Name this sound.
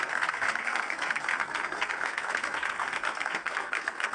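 applause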